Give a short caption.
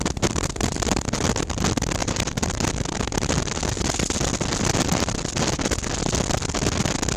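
2019 Suzuki V-Strom 650 motorcycle at a steady cruise, heard through a helmet-mounted camera microphone. The sound is a constant rush of wind over the microphone with the 645 cc V-twin engine running underneath.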